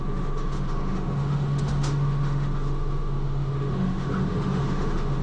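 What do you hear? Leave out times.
Tractor engine running steadily under load while it drives a 6-foot International rotary cutter (bush hog) mowing grass and brush. It makes a constant low drone with a faint higher whine, and scattered ticks from material hitting the cutter.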